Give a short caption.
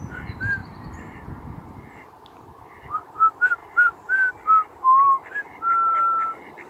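A person whistling clear single notes: a few short ones.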